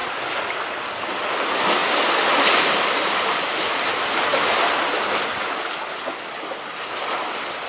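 Sea water washing against the shore, with wind on the microphone; a steady rushing that swells about one and a half to two and a half seconds in.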